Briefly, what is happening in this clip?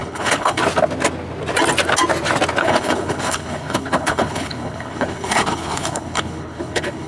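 Hands handling cables and plastic connectors inside an open desktop PC case: irregular clicks, taps and rustles, some sharper and louder than others.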